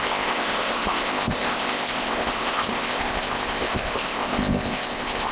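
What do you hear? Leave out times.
Steady rushing of flowing water from a stream.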